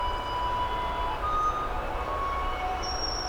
cryptomeria session in the forest at puy lepine - KODAMA session
session recorded by KODAMA during residency at APPELBOOM, September 2009